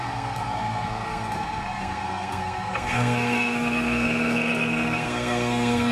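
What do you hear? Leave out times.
CNC milling machine's spindle and end mill cutting a metal disc: a steady whine made of several held tones.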